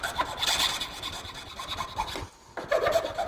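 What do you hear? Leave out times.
Hand file scraping back and forth over the edge of a moulded HDPE plastic piece, smoothing the rough edges, in runs of quick strokes broken by short pauses.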